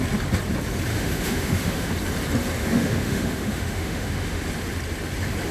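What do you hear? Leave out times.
Wind blowing across the microphone over small sea waves washing against shoreline rocks, with a few faint knocks.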